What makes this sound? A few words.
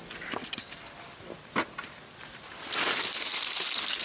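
leaves rustling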